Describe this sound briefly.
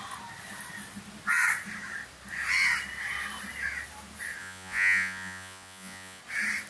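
Animal calls.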